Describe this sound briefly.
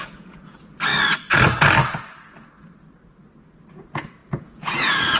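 Wooden spool of black poly water-line pipe, hung from a mini-excavator bucket, squeaking as it turns.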